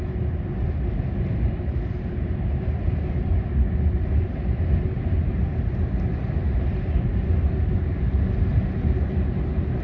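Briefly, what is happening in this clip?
Freight train hauled by a VL10K electric locomotive rumbling steadily across a steel truss railway bridge, with a constant drone over the low rumble.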